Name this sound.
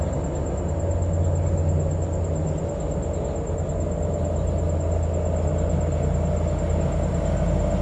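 truck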